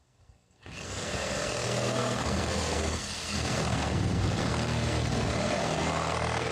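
Corded electric power saw starting up about half a second in with a rising whine, then running steadily as it cuts into the plastic top of an IBC chemical tote, the sound dipping briefly partway through.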